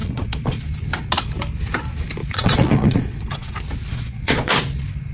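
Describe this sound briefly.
Metallic clicks and clinks of a hand tool working the motor mounting bolts of a Talaria Sting electric dirt bike as they are tightened.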